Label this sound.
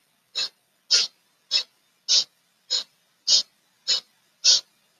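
breathing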